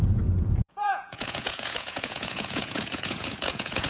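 Car cabin road rumble for about a second, then after a cut a short shout and a dense, continuous crackle of many paintball markers firing rapidly at once.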